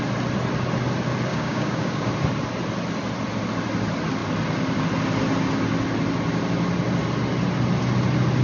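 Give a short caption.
Car engine hum and road noise heard from inside the cabin while driving. The engine's pitch rises and falls a little as the speed changes.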